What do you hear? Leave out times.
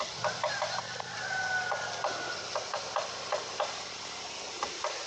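Great spotted woodpecker pecking at bark with its bill.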